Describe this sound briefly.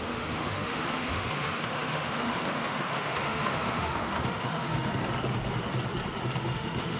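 Roco model ÖBB 1670 electric locomotive running with a rake of beer wagons: a steady motor hum and the rattle of small wheels on the track, with faint clicks.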